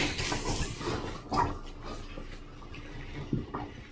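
Cardboard and plastic packaging rustling and sliding as a large doll box is tipped out of its cardboard shipping carton. The rustle fades after about a second, leaving a couple of faint knocks.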